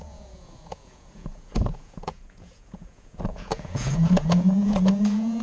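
Motorized Nerf blaster's electric flywheel motors winding down at the start, then revving up with a rising whine about three seconds in and holding at speed. Sharp clicks and knocks sound along the way.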